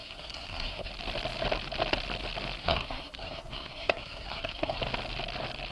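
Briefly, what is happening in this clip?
Mountain bike riding down rocky singletrack, heard through the rider's camera: steady rolling and wind noise with frequent clicks and rattles as the wheels run over loose stones.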